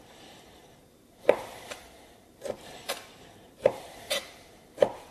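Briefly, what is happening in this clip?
Firebox folding chef knife cutting raw pork into cubes on a plastic cutting board.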